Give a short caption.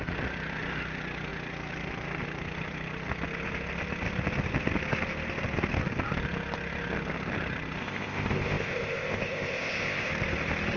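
Racing kart engine heard onboard at speed. Its pitch climbs several times as the kart accelerates along the straights and drops back as the driver lifts for the corners, over a steady rushing, crackling noise.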